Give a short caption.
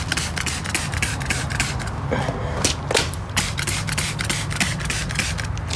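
Plastic trigger spray bottle squirting adhesive remover onto old double-sided tape on a plastic side skirt, many quick short sprays one after another.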